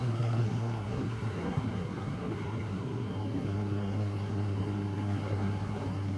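Honda CBR1100XX Super Blackbird's inline-four engine droning steadily at cruise under a rush of wind and road noise, heard from a helmet-mounted camera; the engine note drops slightly in pitch about four seconds in.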